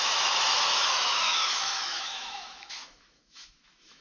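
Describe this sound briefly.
Small vertical band saw running at full speed and cutting through a steel steering shaft.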